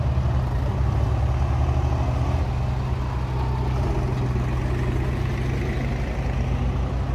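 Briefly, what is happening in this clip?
Diesel engines of a farm tractor and a backhoe loader running steadily with a low, even hum.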